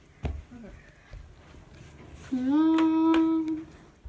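A voice holds one long steady note for about a second and a half near the end, crossed by two sharp clicks. A single thump comes about half a second in.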